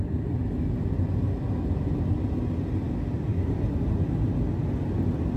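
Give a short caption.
Steady low road and engine noise of a car driving, heard from inside the cabin.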